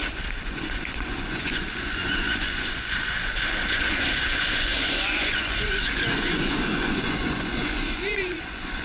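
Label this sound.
skiing on snow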